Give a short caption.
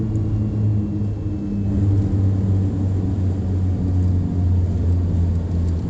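Cabin sound of a Piper Aerostar 602P's twin piston engines and propellers during landing: a steady drone that drops in pitch as power comes back and the plane slows.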